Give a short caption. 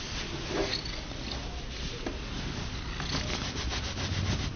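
Terry towel rubbing over a wet Persian cat's fur: a string of short scratchy rustles, over a faint steady low hum.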